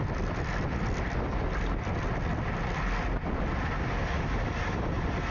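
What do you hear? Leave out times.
Steady wind noise rushing over the microphone of a camera on a racing bicycle moving at speed in a pack of riders.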